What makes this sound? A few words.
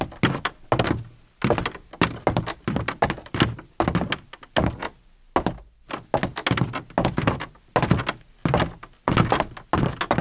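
footsteps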